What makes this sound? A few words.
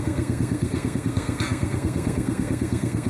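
engine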